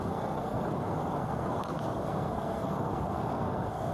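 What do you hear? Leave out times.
Small two-wheeler engine running steadily as it rides along a street, with road and wind noise.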